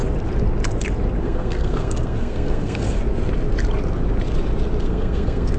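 Close-miked chewing and biting of braised pork tail: mouth sounds with irregular sharp clicks.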